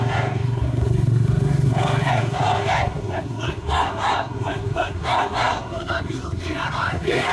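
A group of protesters shouting slogans together in short, repeated shouts, over the steady low hum of an idling vehicle engine.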